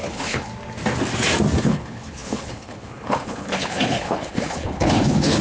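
Toys and packing being rummaged through and handled in a cardboard box: irregular rustling with light plastic knocks and clatter.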